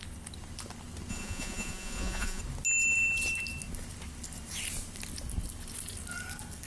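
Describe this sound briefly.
Cat chewing and licking small pieces of meat and fish off a wooden board, a run of small clicks, over a steady low hum.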